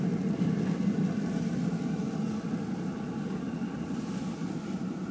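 Rec Tec Mini pellet grill running at full heat: a steady low hum from its fan, with faint even overtones.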